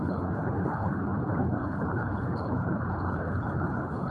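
Steady, even outdoor background noise with no distinct events.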